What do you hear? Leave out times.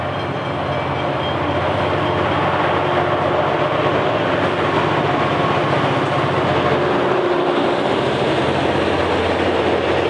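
V/Line N class diesel locomotive, with a turbocharged GM-EMD 12-645E engine, pulling a passenger train away from a standstill and growing steadily louder as it comes closer.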